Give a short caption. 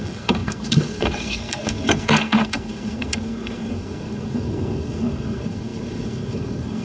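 A honey bee colony's steady buzzing hum close to the microphone.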